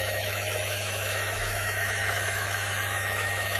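Small battery-powered DC motor of a homemade propeller boat running steadily: a continuous whir over a low hum.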